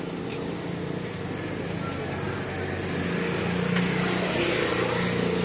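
Street traffic with a motorcycle engine running steadily and getting louder over the second half as it approaches.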